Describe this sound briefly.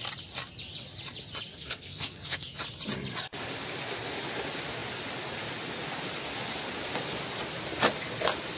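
A knife scraping scales off a large katla fish, a fast irregular run of sharp scratchy clicks.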